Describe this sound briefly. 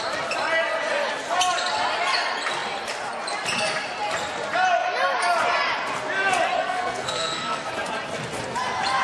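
Basketball dribbled on a hardwood gym floor during play, amid the voices of players and spectators in the gym.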